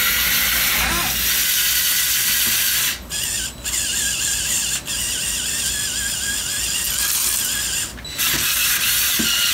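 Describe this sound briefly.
Lego Technic skid steer's small motors and plastic gears whirring as it drives and works its bucket, stopping and starting several times, with a few sharp clicks of plastic bricks.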